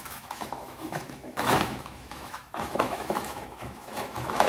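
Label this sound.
paper packaging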